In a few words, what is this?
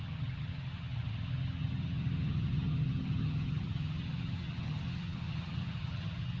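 engine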